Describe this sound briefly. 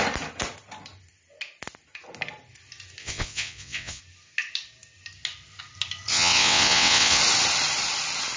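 Tadka of mustard seeds and dal in hot mustard oil: small clicks and taps in the pan.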